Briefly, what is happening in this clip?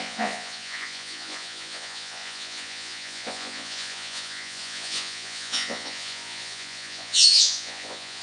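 Soupy noodle broth simmering in a wok, a steady bubbling hiss with scattered small pops and clicks.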